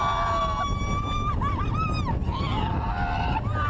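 Two roller-coaster riders, a man and a woman, screaming: one long held high scream, then shorter wavering yells, over the steady low rumble of the coaster train.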